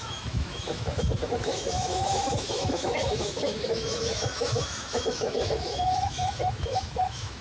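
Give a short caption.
Aseel chickens clucking in runs of short, quick notes, with scattered low thuds underneath.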